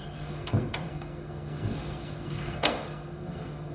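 Sharp metallic clicks and clacks from a steel band drum clamp being tightened with its hand tensioner around a plastic drum: a few separate clicks, the loudest near three seconds in. A steady low hum runs underneath.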